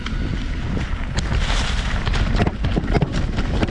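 Riding noise from an e-mountain bike descending a leaf-covered dirt trail: wind buffeting the microphone and knobby tyres rolling over dry leaves and dirt, with frequent small clicks and knocks as the bike rattles over the ground.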